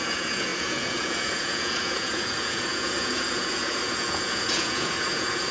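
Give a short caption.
Pakoras deep-frying in a karahi of hot oil: a steady sizzling hiss.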